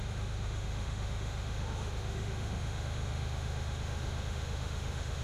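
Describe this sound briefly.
Allis-Chalmers 5050's three-cylinder diesel engine running steadily at low speed, with no revving.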